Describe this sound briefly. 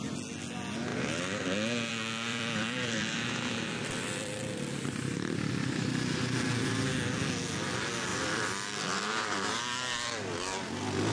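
Classic motocross scrambles motorcycles racing past on a muddy track, engines revving up and down as each rider accelerates and backs off. Several bikes are heard one after another, their engine notes rising and falling repeatedly.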